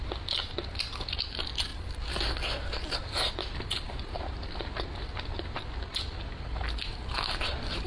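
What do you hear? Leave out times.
Close-miked biting and chewing of boiled sweet corn on the cob: kernels crunched off the cob, a steady run of many small crisp clicks and crackles.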